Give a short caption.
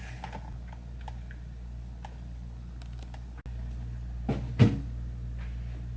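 Teeth being brushed with a toothbrush.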